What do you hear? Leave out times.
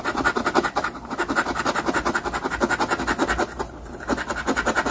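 A coin scratching the coating off an instant lottery scratch-off ticket, in rapid back-and-forth strokes.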